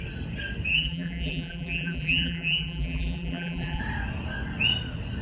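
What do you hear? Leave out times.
Night chorus of Puerto Rican coquí frogs and insects: many overlapping short repeated chirps.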